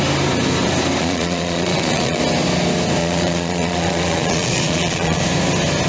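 Supermarket refrigeration compressor rack running: a steady mechanical drone with a low hum underneath.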